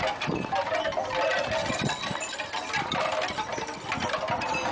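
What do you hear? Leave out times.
Small metal collar tags and charms on two chihuahuas jingling as the dogs trot and play, a steady run of irregular clinks and light ringing.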